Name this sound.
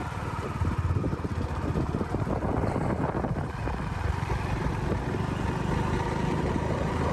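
motorcycle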